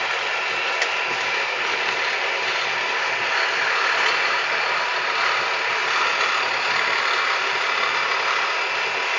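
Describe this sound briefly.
Steady mechanical room noise: a continuous hum and hiss with several held tones and no distinct events.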